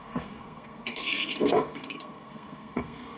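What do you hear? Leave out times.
Metal kitchen utensils clinking and knocking on a wooden cutting board: a scatter of short clinks.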